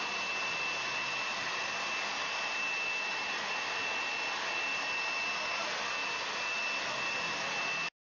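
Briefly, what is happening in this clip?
Industrial rug-washing machine running: a steady rushing noise with a constant high whine.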